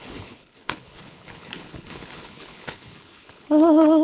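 Bubble wrap and polystyrene packing peanuts rustling and crinkling as hands dig through a parcel box and lift out a bubble-wrapped bundle, with a few sharp clicks. Near the end comes a short, loud pitched sound with a wavering pitch, lasting about half a second.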